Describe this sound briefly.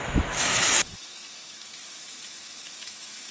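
Onion and masala paste sizzling as it drops into hot oil in a pan.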